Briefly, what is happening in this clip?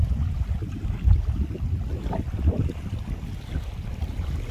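Wind buffeting the microphone in gusts.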